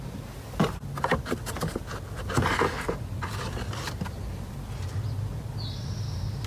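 Plastic clicks and knocks, then a scraping slide about three seconds in, as the old pleated cabin air filter is pulled out of its plastic housing behind the glovebox.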